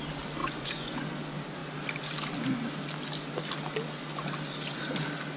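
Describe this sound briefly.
Garden pond water trickling and lapping, with scattered small splashes and ticks over a low steady hum.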